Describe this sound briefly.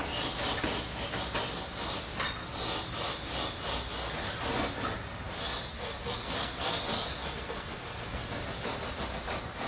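A stiff plastic-bristled brush scrubbing back and forth over the metal wire condenser coil on the back of a water dispenser, making repeated scraping strokes.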